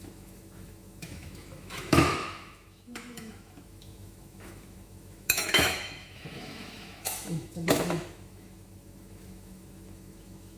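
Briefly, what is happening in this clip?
Plates and cutlery clinking and clattering on a kitchen counter in several short bouts.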